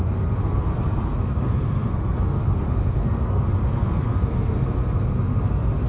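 Steady low road and engine rumble inside a moving car's cabin at highway speed.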